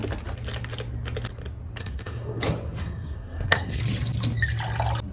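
Handling sounds at a kitchen counter: clicks and knocks of a cardboard box, a plastic packet and a small steel cup. Near the end comes a short hissing stretch of pouring from the steel cup into a plastic tray of fuller's earth powder. A low steady hum runs underneath.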